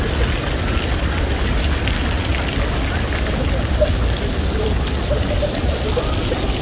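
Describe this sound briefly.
Steady outdoor background noise: a low rumble with faint distant voices and scattered light ticks.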